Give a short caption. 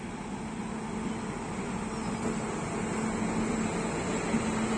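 WAG-9 electric locomotive running slowly past, a steady hum and rolling rumble that grow steadily louder as it draws near and goes by.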